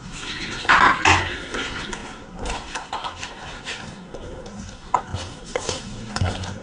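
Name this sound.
steel plate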